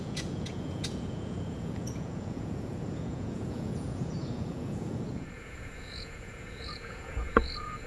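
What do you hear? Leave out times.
Tropical forest ambience across several cuts.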